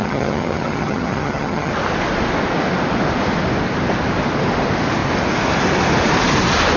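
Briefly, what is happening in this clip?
Surf washing over a rocky shore, with wind buffeting the microphone.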